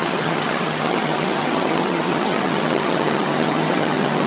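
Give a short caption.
Steady rain falling, heard as a dense, even hiss.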